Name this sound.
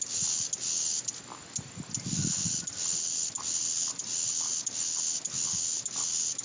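insect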